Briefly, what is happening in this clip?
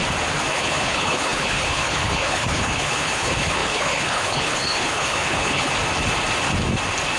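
Heavy rain pouring onto a paved street and parked cars, a steady hiss, with a few brief low thumps along the way.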